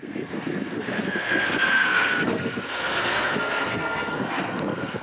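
Radio-controlled model airplane in flight, its engine sound swelling to a peak about one and a half seconds in. A high whine drops a little in pitch as it passes, then the sound eases off. The sound breaks off sharply for an instant near the end.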